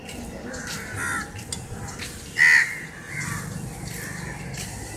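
Crows cawing: several short harsh calls, the loudest a single caw about two and a half seconds in.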